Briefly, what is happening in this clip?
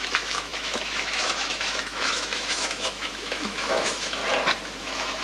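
A person's close, breathy sniffing and puffing at something held to the mouth, with scattered small crackles and rustles over a hissy room recording.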